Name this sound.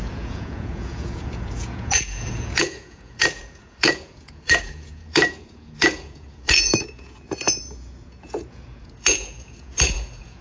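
hammer on wedge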